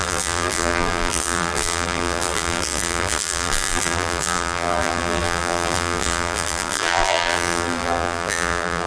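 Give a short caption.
Light, irregular clicks and metal taps from a dial torque wrench and socket fitting being worked on a hose torsion test rig as a garden hose is twisted.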